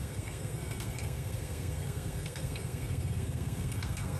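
A steady low rumble, with a few light sharp clicks of a thin stick tapping a steel worktable as it presses cut cakoi dough strips.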